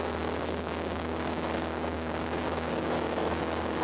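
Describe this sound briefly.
Cessna 172's piston engine and propeller droning steadily at takeoff power through the takeoff roll and climb-out, heard from inside the cabin.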